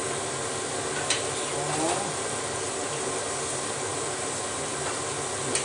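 Steak and squash sizzling steadily on a small indoor electric grill, with a fan running steadily underneath to clear the smoke. A single light click, tongs against the grill, comes about a second in.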